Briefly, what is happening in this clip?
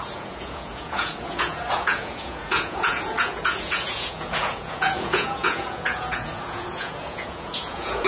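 A fork tapping and scraping against the inside of a plastic bowl while scooping up instant noodles, in many quick, irregular clicks.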